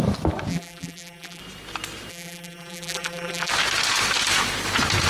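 Paper rustling and crinkling as a book or sheets are handled. There are a few light clicks near the start, and a dense flurry of crisp crackles from about halfway in.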